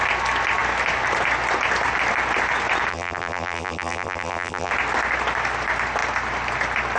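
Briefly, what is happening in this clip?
A large crowd of midshipmen and guests applauding.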